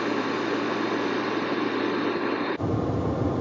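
Steady background noise inside a car cabin, an even hiss with a faint low hum. Its sound changes abruptly about two and a half seconds in.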